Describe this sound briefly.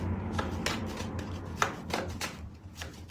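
A deck of tarot cards being shuffled by hand: soft, irregular card slaps and flicks.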